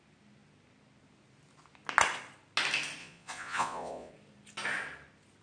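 Clear slime squeezed out of a small soft plastic cup: four wet squelches, starting sharply about two seconds in, the first the loudest, several dropping in pitch.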